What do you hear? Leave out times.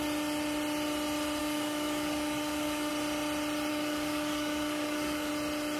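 Hydraulic power unit of a vertical used-clothes baler running with a steady, multi-toned hum.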